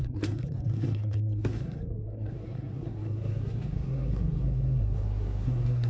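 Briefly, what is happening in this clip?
Scissors snipping and scraping through packing tape on a cardboard box.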